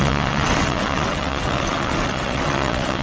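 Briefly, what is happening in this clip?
Road traffic crawling in a jam: the engines of a bus, a lorry and cars running at low speed, with several short horn toots.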